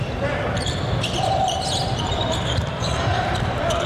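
Basketball game sound in an arena: a ball bouncing on the hardwood court and brief sneaker squeaks over a steady murmur of crowd voices.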